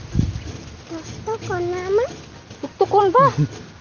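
A farm animal calling twice: a drawn-out call around the middle and a shorter, louder 'bah' near the end. A soft low thump comes about half a second in.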